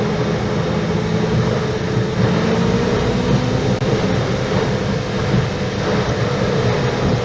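Car driving at about 60 km/h, heard from inside the cabin: steady engine and tyre noise with a hum that rises slightly as the car speeds up and eases off again near the end.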